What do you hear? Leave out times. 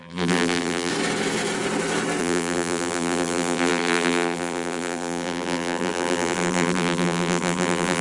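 An RC car's onboard audio (OBA) sound module playing a simulated engine through its speaker.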